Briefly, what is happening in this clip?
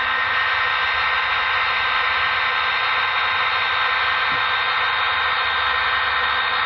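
Model train running past on layout track: a steady whir from the model diesel locomotive's electric motor and the rolling of the hopper cars' wheels, with a steady high whine and a few faint clicks.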